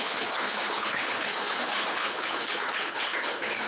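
Audience applauding, a dense spread of clapping that dies down near the end.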